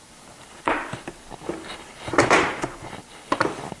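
Wooden workpieces handled during a glue-up: a sharp wooden knock about a second in, a short scraping slide around the middle, and lighter knocks near the end.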